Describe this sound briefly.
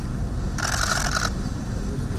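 Press cameras' shutters clicking in short, irregular bursts, several dozen times, over a steady low rumble.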